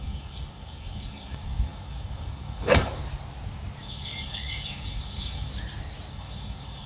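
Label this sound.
golf shot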